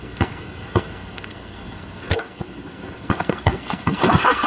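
Basketball bouncing on an asphalt driveway: a few single bounces at uneven gaps, then quicker knocks in the last couple of seconds.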